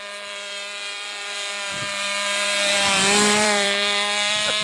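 Radio-controlled model airplane's motor and propeller whining in flight as it flies past: louder toward a peak about three and a half seconds in, with the pitch dipping as it passes, then fading a little.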